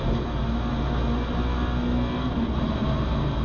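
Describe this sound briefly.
VW Lupo GTI race car's 1.6-litre four-cylinder engine running hard around a circuit, heard from inside the cabin, its note rising and falling with the revs, over wind and road noise.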